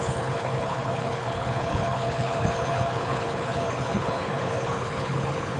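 Front-loader garbage truck's diesel engine running steadily, with a steady hydraulic whine as its arms lower the forks toward a dumpster.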